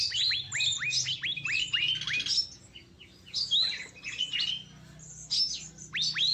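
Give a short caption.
Cucak mini songbirds singing.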